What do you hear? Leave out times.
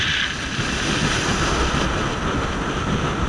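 Small open motorboat underway: its engine running steadily, with water rushing past the hull and wind buffeting the microphone.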